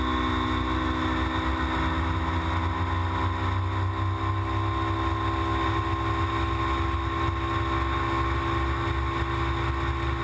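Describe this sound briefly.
Stock Polaris RZR XP side-by-side's engine and drivetrain heard from inside the cab while driving.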